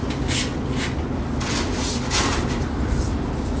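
Soft rustling and brushing of flower stems and foliage being handled in an arrangement, a few short swishes over a steady low background hum.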